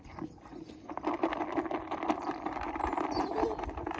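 A Zwartbles ewe eating feed from a plastic bucket: rapid crunching and rustling that thickens about a second in.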